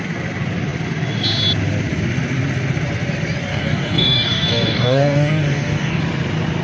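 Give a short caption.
Boat engine running steadily with a low hum while the boat crosses a calm lake.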